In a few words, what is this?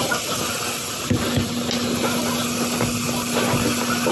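food handling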